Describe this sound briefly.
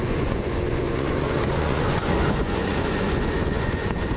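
Rental go-kart engine running hard on track, its note dropping and climbing again as the revs fall and pick back up, with wind buffeting the microphone throughout.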